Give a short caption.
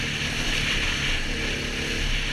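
KTM enduro motorcycle engine heard from the rider's helmet, its pitch rising and falling over and over as the throttle is opened and closed on a rough dirt track, with wind hissing over the microphone.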